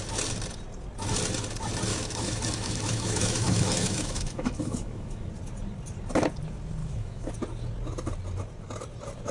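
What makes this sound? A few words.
sewing machine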